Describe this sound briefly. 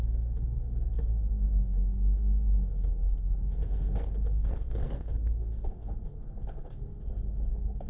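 Double-decker bus in motion, heard from inside on the upper deck: the engine's steady low drone with rattling of the bus body.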